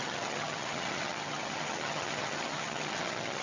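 Muddy floodwater of a swollen canal rushing and churning, a loud, steady rush of water with no let-up.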